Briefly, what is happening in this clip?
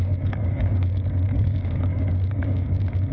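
Steady low rumble of wind and road vibration picked up by a seat-post-mounted GoPro Hero 2 in its housing while the bicycle rides along a wet paved path.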